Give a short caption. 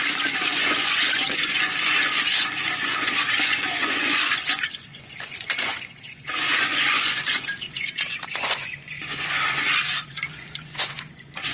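Water splashing and sloshing in a clay pot as live crabs are scrubbed and turned by hand.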